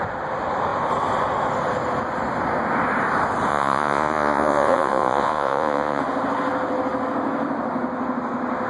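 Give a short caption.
Steady road and wind noise inside a car driving at highway speed.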